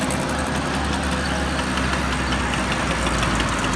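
1964 Vespa scooter with a sidecar, its small two-stroke single-cylinder engine running steadily as it rides by.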